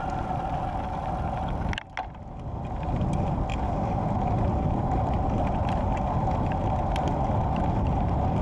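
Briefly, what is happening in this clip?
Bicycle riding noise on a smooth paved cycle path: steady wind on the microphone and tyre rumble, with scattered light clicks and rattles.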